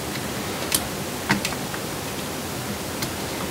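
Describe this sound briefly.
A handful of faint, irregular small clicks and taps: a plastic pry tool and fingertips working ribbon-cable connector latches on a laptop mainboard as the cables are reconnected.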